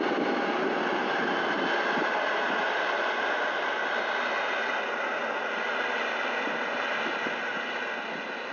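Case IH Steiger 9380 articulated four-wheel-drive tractor's diesel engine running steadily under load as it pulls a Simba Mono cultivator through the soil, slowly fading as it moves away. A gust of wind hits the microphone at the start.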